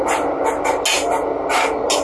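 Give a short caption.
A dozen or so short, soft swishes at irregular intervals as an ebru marbling stylus is drawn back and forth through the paint-covered water bath, over a steady background hum.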